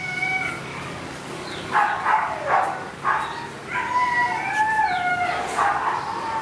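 Siberian husky vocalizing: a string of pitched whining calls that bend up and down, short ones through the first half and a longer wavering call around the middle.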